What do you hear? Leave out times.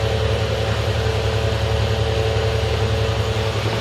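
A steady mechanical hum.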